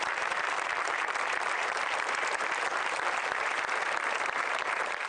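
A crowd applauding: many hands clapping in a dense, steady patter.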